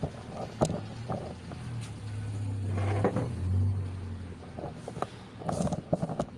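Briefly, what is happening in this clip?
Handling noise as a handheld camera is moved around an opened CRT TV chassis: scattered sharp clicks, knocks and rustling.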